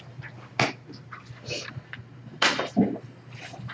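Two sharp knocks about two seconds apart, with a duller thud just after the second and faint taps and rustling between, over a low steady room hum.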